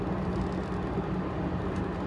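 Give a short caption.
A Subaru Sambar's small 660 cc engine drones steadily at highway cruising speed over a steady hiss of tyre and road noise, with a few light thumps.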